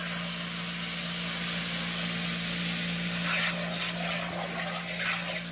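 Garden hose spray nozzle spraying water into the plastic wash tub of a portable washing machine, a steady hiss of spray hitting the water, over a steady low hum.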